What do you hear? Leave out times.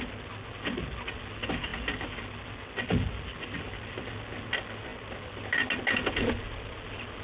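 Scattered knocks and scratches of a young peregrine falcon moving about on the nest ledge's metal grating.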